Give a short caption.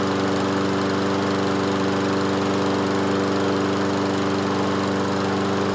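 Toro Recycler walk-behind mower's single-cylinder Kohler engine, just restarted and running steadily while it warms up on its automatic choke.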